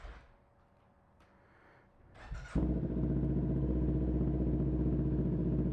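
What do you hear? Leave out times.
A few short rustling knocks.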